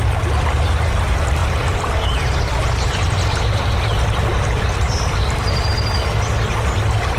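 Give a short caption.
Steady outdoor ambience.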